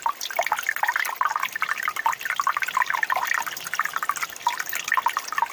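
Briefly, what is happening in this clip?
Shallow stream of water trickling over and between stones: a steady, dense run of small plinks and gurgles with no pause.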